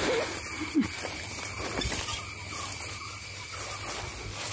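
Footsteps through grass and undergrowth under a steady, high-pitched drone of insects. About a second in there is a brief, loud, low squeak that falls in pitch.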